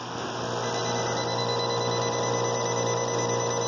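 Heat pump outdoor unit running: a steady compressor and fan hum with several steady tones over it, growing slightly louder.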